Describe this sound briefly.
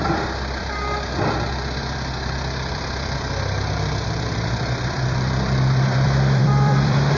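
Motor vehicle engine running close by.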